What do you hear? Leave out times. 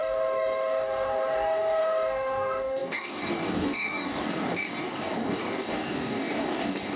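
F40PH diesel-electric locomotive's multi-note air horn sounding four blasts, long, long, short and a final long one: the grade-crossing signal as the train approaches.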